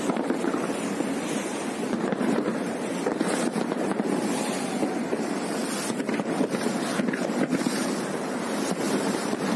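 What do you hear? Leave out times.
Fireworks going off over the river, a steady run of bangs and crackles throughout, over the chatter of spectators and the rush of wind and water from a boat.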